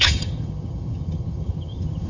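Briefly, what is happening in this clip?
Small clicks of a Glock G40 pistol and its magazine being handled.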